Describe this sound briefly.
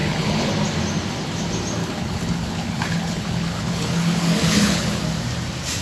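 A motor or engine running at a steady low pitch under a hiss.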